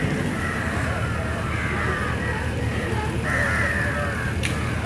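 A flock of crows cawing, harsh calls coming again and again in overlapping groups, with a single sharp click near the end.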